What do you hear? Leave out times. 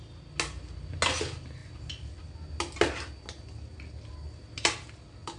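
A spoon knocking and scraping against a metal cooking pot as parboiled rice is turned over and mixed into biryani masala.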